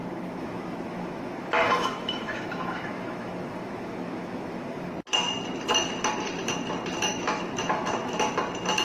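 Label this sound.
glass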